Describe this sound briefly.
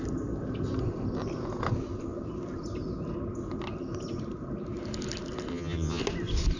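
A steady low hum with birds chirping faintly, broken by a few short sharp knocks and clicks.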